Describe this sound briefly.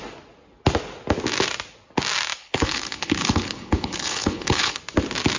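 Aerial fireworks going off in quick succession.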